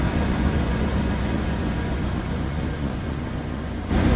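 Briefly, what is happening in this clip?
A motor vehicle's engine running steadily with a low hum. It eases off slowly.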